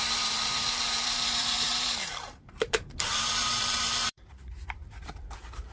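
Cordless drill-driver running steadily while backing out the screws of a battery pack's case, winding down about two seconds in, then after a couple of clicks running again for about a second and stopping abruptly. Light handling clicks follow.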